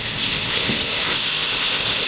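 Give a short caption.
Sliced negi and onion sizzling in oil in a nonstick frying pan.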